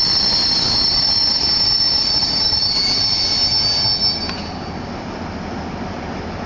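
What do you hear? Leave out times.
DB class 219 diesel locomotive (219 016-3) and its train running into the station, a high multi-tone squeal from the running gear over the rumble of the train, growing louder as it draws near.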